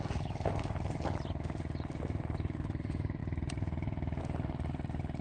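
A steady, finely pulsing low drone like an engine running at idle, with a few faint clicks over it.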